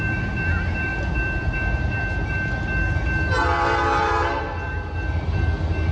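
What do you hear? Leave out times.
EMD SD40-2 diesel locomotive's two-stroke V16 engine running as it approaches at low speed.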